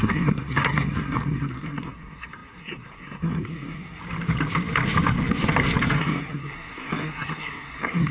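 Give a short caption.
Wind buffeting the microphone and water rushing and splashing along the hull of a Musto Performance Skiff sailing fast in gusty wind.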